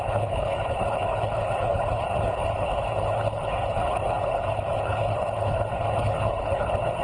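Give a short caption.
Steady rush of wind and road noise on a handlebar-mounted camera as a bicycle coasts fast downhill on asphalt, unchanging throughout.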